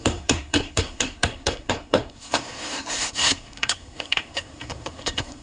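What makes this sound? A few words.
drill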